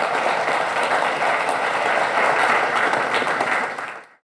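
Conference audience applauding, a dense patter of many hands clapping, fading out about four seconds in.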